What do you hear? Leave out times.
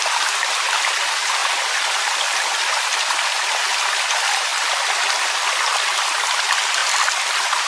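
Small stream of water running steadily.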